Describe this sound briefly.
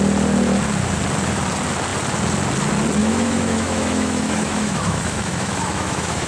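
Heavy rain falling steadily, with a low engine hum from slow-moving vehicles that rises and falls several times.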